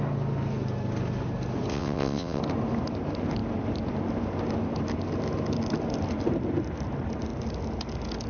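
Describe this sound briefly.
Car engine running and tyres rolling over packed snow, heard from inside the cabin.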